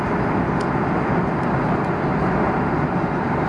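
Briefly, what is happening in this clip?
Steady cabin noise of an airliner in flight: a constant rush of engine and airflow noise.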